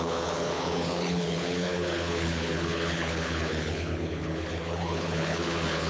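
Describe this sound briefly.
Several speedway bikes racing, their 500 cc single-cylinder methanol engines running hard together. The pitch swells and drops again and again as the riders throttle through the bends and down the straights.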